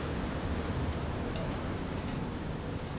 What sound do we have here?
Soundscapes > Nature
Ambience Street CalmWind
ambient, atmosphere, background, calm, city, field-recording, light-breeze, nature, outdoor, soundscape, street, weather, wind